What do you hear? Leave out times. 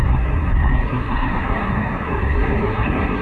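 McDonnell Douglas MD-80-series airliner on landing approach, its rear-mounted Pratt & Whitney JT8D turbofans running as it flies past.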